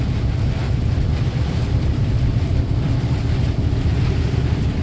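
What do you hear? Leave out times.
Truck cab interior while driving on a wet road in heavy rain: a steady low engine and road drone with the hiss of tyres and rain on the windscreen.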